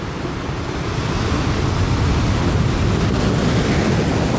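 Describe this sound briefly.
Ocean surf breaking on a sandy beach.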